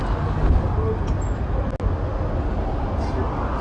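Steady low rumble of traffic and urban background noise, with a brief dropout about two seconds in.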